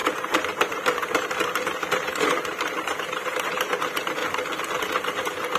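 Hand-cranked circular knitting machine running: a steady, rapid clatter of the plastic needles rising and falling as the crank turns the needle ring, knitting plain rounds.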